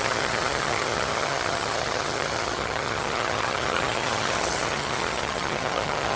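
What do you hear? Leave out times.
Steady road noise of a car driving: tyres on the road and rushing wind, loud and even throughout.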